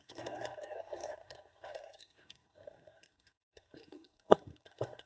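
Scale RC crawler's Fusion 1800kv brushless motor and gears whining in short bursts as it creeps over dirt and stones, with crunching and clicking from the tyres and chassis. There is a sharp knock a little after four seconds in.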